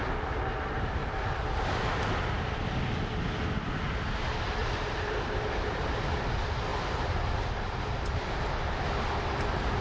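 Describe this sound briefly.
Wind buffeting the microphone while riding a bicycle: a steady, loud low rush of noise that stays even throughout, with a faint steady hum underneath.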